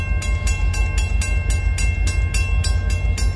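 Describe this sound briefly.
Railroad crossing bell ringing steadily, with a low rumble underneath.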